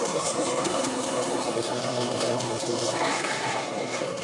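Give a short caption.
Large vertical bandsaw running with a steady motor hum while its blade cuts through a thick round of log, sawing it in half.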